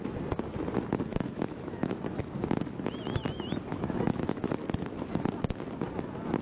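Fireworks display: a dense run of bangs and crackles from bursting aerial shells, with a brief wavering whistle about two and a half seconds in.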